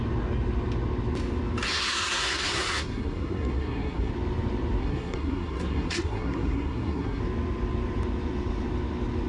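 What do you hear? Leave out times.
Steady low machine hum.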